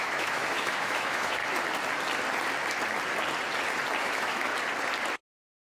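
A large audience of lawmakers applauding: a steady patter of many clapping hands. It cuts off abruptly about five seconds in.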